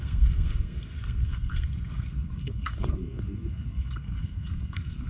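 Steady low rumble of wind on the microphone in an open field, with faint scattered ticks and chirps over it.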